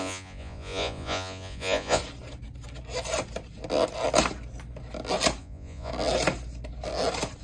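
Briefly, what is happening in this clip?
Cardboard box and paper packing being handled and pulled apart: irregular rustling, rubbing and scraping with scattered light knocks as a trading card collection box is unpacked.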